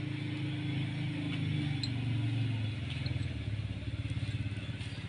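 A motor vehicle engine running steadily, a low hum whose level pulses rapidly from about halfway, with a few faint clicks of small metal parts being handled.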